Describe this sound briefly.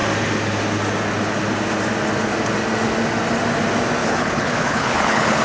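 Car driving at highway speed, heard from inside the cabin: a steady engine note under constant tyre and road noise.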